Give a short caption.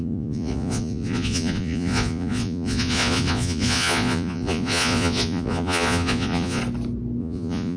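Foil Yu-Gi-Oh booster pack wrapper being torn open and crinkled in the hands.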